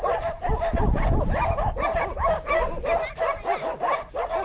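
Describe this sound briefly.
Several dogs barking and yelping over one another without pause, a pack barking at a Himalayan lynx that has come among them.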